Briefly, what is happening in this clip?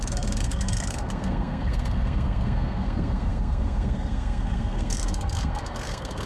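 A fishing reel buzzing and clicking in a few short bursts as a hooked fish is fought on a bent rod, over a steady low rumble of wind and the boat.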